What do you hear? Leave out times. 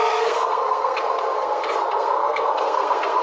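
1/16-scale Amewi Mercedes-Benz Arocs RC tipper truck running with its dump bed tipping up: a steady mechanical buzzing and whirring.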